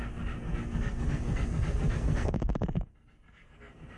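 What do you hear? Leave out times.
Wire-haired fox terrier panting, heard close up through a camera strapped to its back, with frequent knocks and rubbing from the loose harness mount.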